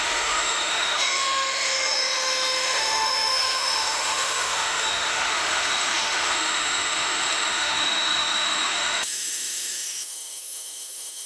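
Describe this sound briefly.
Evolution Rage table saw running with its blade cutting into plywood, taking repeated passes to nibble a slot out to width.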